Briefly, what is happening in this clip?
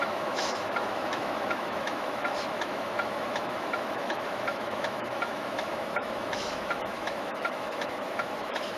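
A car heard from inside the cabin as it drives and slows down: steady engine and road noise with a light, regular ticking throughout.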